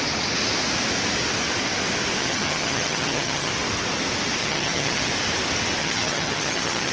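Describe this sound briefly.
Steady rush of a swollen, silt-laden mountain river in flood, fast muddy water running over rocks and boulders.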